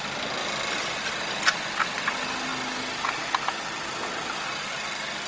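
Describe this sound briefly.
Mazda 3's 2.0 L PE inline-four petrol engine idling steadily.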